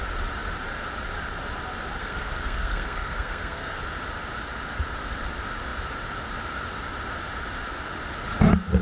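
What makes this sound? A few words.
surf machine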